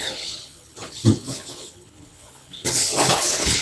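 Hands handling a stainless steel stockpot in its cardboard box: a short knock about a second in, then a steady rustling scrape of cardboard and paper packaging from near three seconds as the pot is taken hold of.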